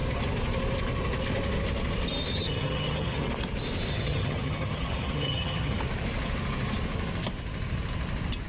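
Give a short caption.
Steady rumble of passing road traffic with motorcycle engines, and sharp taps of a knife striking a wooden chopping board as raw jackfruit is peeled and cut.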